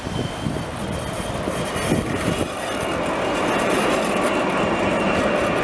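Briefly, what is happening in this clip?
Alstom Citadis 302 low-floor trams running past on their rails.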